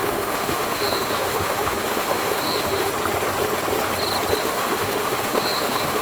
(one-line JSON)
{"title": "桃米巷桃米里, Puli Township - insects and Flow sound", "date": "2016-07-14 01:58:00", "description": "Aqueduct, Sound of insects, Flow sound\nZoom H2n Saprial audio", "latitude": "23.94", "longitude": "120.93", "altitude": "475", "timezone": "Asia/Taipei"}